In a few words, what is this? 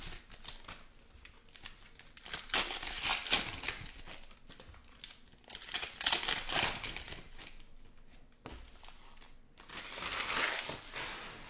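foil wrapper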